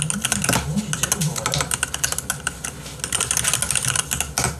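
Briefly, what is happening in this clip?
Computer keyboard typing.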